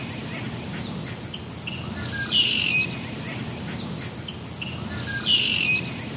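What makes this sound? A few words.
bird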